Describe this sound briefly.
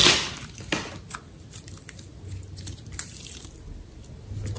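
Hands pressing and pulling soft clay and slime in a glass tray, making a series of short, irregular noises.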